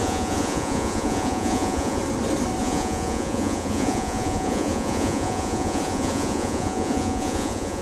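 JR 205 series electric commuter train passing close by at speed, a steady rush of wheel and car noise. Over it, a level-crossing warning alarm sounds two alternating tones, high then low, about once a second. The train noise eases near the end as the last cars pass.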